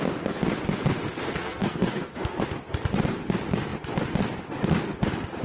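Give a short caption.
Aerial fireworks bursting.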